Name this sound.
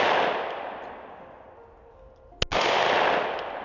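pistol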